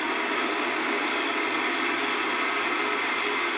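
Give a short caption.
Electric countertop blender running steadily, whirring as it mixes a runny cornmeal cake batter.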